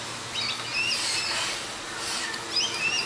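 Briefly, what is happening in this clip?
Small birds chirping in the background.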